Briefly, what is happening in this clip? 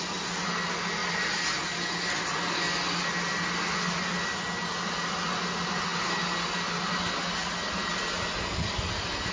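Steady engine drone of outdoor yard-work machinery, with a constant low hum and a thin high whine.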